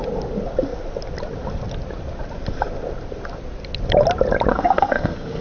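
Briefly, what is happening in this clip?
Underwater sound through an action camera's waterproof housing in shallow sea water.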